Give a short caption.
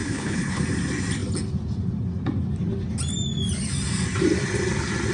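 Bathroom tap running into a sink while toothbrushes are rinsed, with a few sharp knocks.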